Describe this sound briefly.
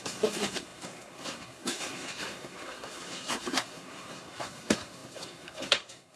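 Nylon backpack webbing and plastic attachment clips being handled as a clip is threaded into the pack's MOLLE webbing: fabric rustling with irregular sharp clicks and taps.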